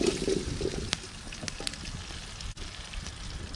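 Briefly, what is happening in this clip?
Wood campfire crackling.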